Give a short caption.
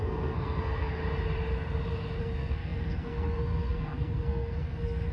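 Airbus A330neo's Rolls-Royce Trent 7000 turbofans at takeoff thrust.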